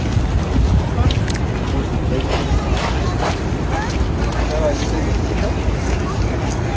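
Wind rumbling on a phone microphone over the steady noise of city street traffic.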